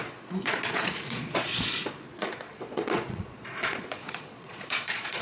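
Scattered small clicks and taps, with a brief rustle about one and a half seconds in, from a small plastic handheld computer being handled and a power cable being plugged into it.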